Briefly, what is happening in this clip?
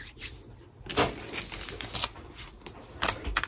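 Hands handling jewellery packaging on a wooden desk: a clear plastic bag and a card rustle and crinkle, with scattered light taps and clicks.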